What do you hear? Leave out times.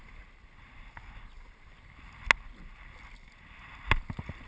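Kayak paddling: a double-bladed paddle dipping and pulling through the water, with water washing along the hull.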